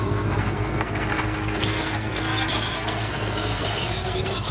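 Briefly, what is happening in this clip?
A Bentley Continental Supersports' twin-turbo W12 engine idling as a steady low pulsing note, with voices in the background.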